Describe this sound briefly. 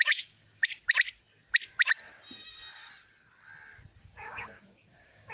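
Caged common quails calling over and over, short sharp calls in quick runs that overlap from more than one bird.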